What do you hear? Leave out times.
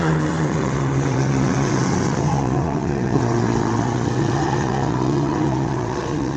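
Engines of several racing pickup trucks running at speed, their pitch rising and falling as they pass and change speed around the track.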